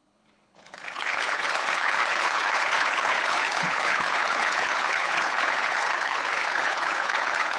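Audience applauding, starting suddenly about half a second in after a moment of near silence and keeping up steadily.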